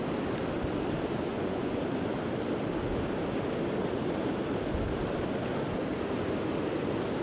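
Mountain creek running high and fast over boulders, a steady rush of whitewater; the creek is in heavy flow at about 500 cubic feet per second.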